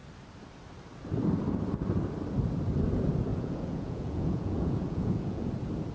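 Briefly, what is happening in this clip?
Several long rolls of thunder over a steady hiss of rain.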